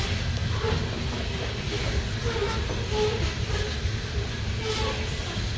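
Freight train of steel coal hopper cars rolling past at speed: a steady low rumble of wheels on rail, with a few short squeals from the running gear and light clicks over the rail joints.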